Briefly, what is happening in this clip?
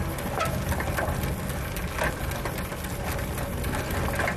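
Bicycle being pedalled.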